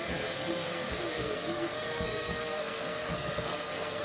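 Electric hand mixer running, its beaters whisking cake mixture in a bowl: a steady motor whine.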